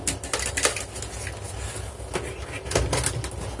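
A power supply's plug and cable being handled and plugged in: a few light clicks and knocks spread over the few seconds, over a low background rumble.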